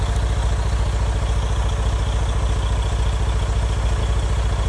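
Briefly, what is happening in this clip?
Truck engine idling, a steady low drone that does not change.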